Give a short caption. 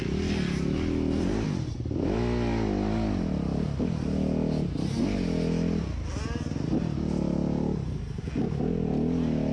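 Motorcycle engine running under way, its pitch rising and falling over and over as it is revved up and eased off through gear changes.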